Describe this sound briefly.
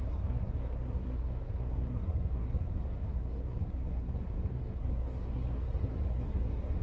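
Scania R450 truck's 13-litre inline-six diesel idling steadily with the truck standing still, heard from inside the cab.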